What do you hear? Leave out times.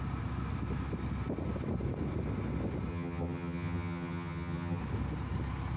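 Mobile crane's diesel engine running steadily at idle, a low even drone with a steady hiss over it.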